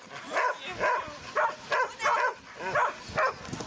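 A dog barking over and over in short, quick barks, about two to three a second, while running an agility course.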